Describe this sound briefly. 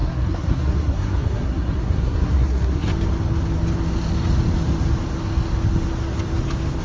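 Steady mechanical hum over a low rumble, from the cooling fans and pump running while a Tesla Model S supercharges.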